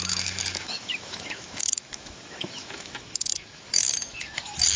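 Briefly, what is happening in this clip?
Fishing reel being cranked in irregular bursts, its gears and ratchet clicking and whirring as line is wound in against a hooked bass.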